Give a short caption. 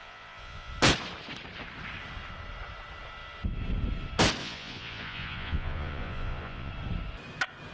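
Abrams tank 120 mm main gun firing.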